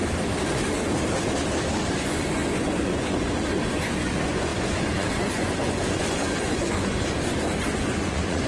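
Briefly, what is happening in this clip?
Freight train's covered hoppers and tank cars rolling past at speed: a loud, steady noise of steel wheels running on the rails.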